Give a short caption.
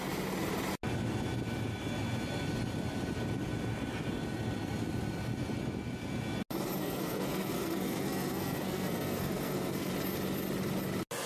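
AH-64 Apache helicopter's twin turbine engines and rotor running steadily, with strong low tones.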